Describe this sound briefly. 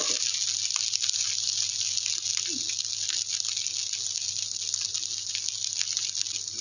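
Fried rice sizzling in a metal wok as a plastic rice paddle stirs and scrapes through it. The sizzle eases off, swells again briefly.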